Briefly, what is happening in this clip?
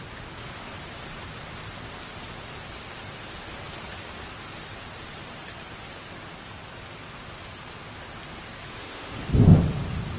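Light, steady rain falling on a window glass, with faint drop ticks.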